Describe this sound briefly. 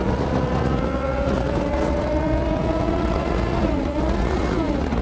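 Kawasaki Z1000's inline-four engine pulling under light throttle.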